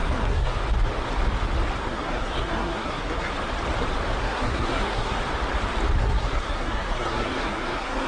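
Shallow stream rushing and burbling over stones, filmed from just above the water, with deeper rumbling surges about half a second in and again about five and a half seconds in.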